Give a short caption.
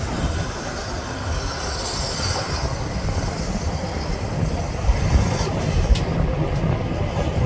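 Steam-hauled heritage passenger train running, heard from an open carriage window: a steady rumble of the coaches' wheels on the track.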